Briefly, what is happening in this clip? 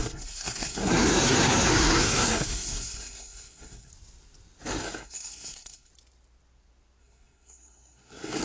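A large sheet of snow and ice sliding off a roof.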